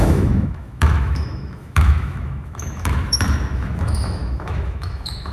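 Basketball dribbled on a gym's wooden floor, each bounce a sharp knock with a short echo, about a second apart at first and then quicker, with short high sneaker squeaks in the second half.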